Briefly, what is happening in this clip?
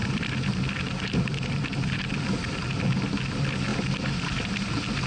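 Wind buffeting the microphone and water rushing along the hull of a sailing yacht under way: a steady, dense rush with a low hum underneath.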